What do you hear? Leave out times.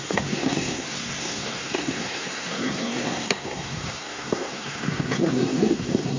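Raw chicken pieces with onions and tomatoes sizzling in a large pot over a wood fire while being stirred with a metal ladle, the meat shifting and the ladle giving a few sharp knocks against the pot under a steady sizzle.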